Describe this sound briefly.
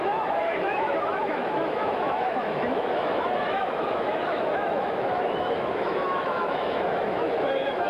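Boxing arena crowd: a steady din of many voices talking and calling out at once.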